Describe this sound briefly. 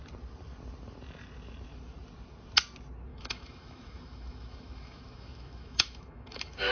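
Scattered plastic clicks and knocks from handling a Sony TCM-450 cassette corder: its cassette door shutting and the unit being set down on and picked up from a wooden desk.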